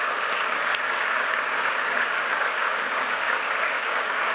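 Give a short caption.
Audience applauding steadily.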